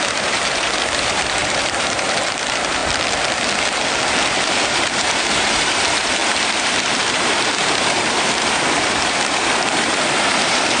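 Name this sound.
river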